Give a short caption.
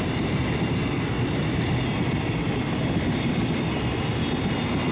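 Container wagons of a JR Freight train rolling past at speed, their wheels running on the rails in a loud, steady rumble.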